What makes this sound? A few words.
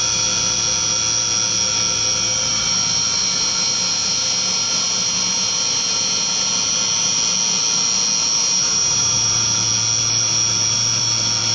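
CNC mill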